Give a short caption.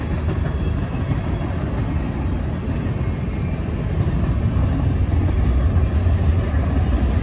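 Freight train cars, boxcars and covered hoppers, rolling past close by: a loud, steady rumble of steel wheels on the rails.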